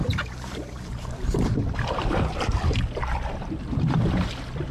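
Boat engine running with a steady low hum, wind buffeting the microphone, and irregular knocks and splashes of water at the hull.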